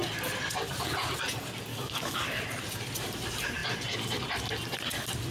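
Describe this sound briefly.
Several dogs panting and moving about close by.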